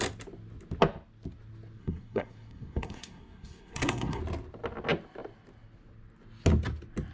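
Hollow knocks and scrapes of a hard plastic dump-cart tub being handled and tipped onto its side, with sharp clicks of loose bolts in their holes. The knocks are scattered, and a rougher scraping stretch comes about halfway through.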